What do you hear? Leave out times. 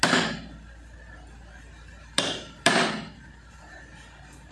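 Hammer blows driving a new oil seal into a tractor engine's metal seal housing plate.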